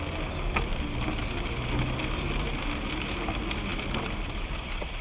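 A car driving on a wet road in rain, heard from inside: a steady low engine and road rumble with the hiss of wet tyres, and a few sharp ticks.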